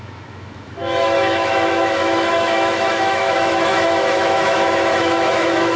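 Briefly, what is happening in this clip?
Horn of an approaching Norfolk Southern GE ES44AC diesel locomotive sounding a multi-note chord in long blasts.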